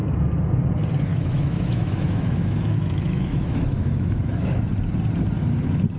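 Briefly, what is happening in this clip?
Steady engine hum and road noise of a moving vehicle.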